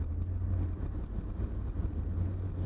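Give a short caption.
Freight train running by.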